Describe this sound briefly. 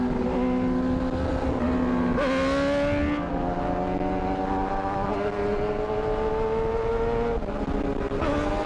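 Kawasaki ZX-10R's inline-four engine running at highway speed, its note climbing slowly as it pulls in gear.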